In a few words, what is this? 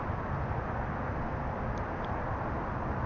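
engine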